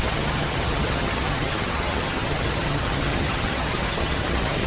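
Steady, even hiss of recording noise on the microphone line, with no other sound.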